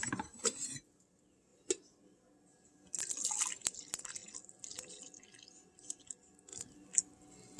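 Hot coffee poured from a glass coffee-maker carafe into a ceramic mug: a splashing, trickling pour that runs from about three seconds in and tapers off by about six seconds. Sharp clinks of the carafe being lifted come at the start, and louder knocks come near the end as it is set back on the machine.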